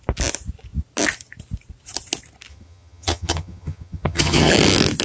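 Handling noise of dolls being moved close to the microphone: scattered light clicks and taps, and a longer rustle about four and a half seconds in.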